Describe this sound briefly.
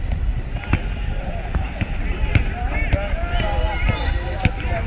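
A soccer ball being kicked back and forth on artificial turf.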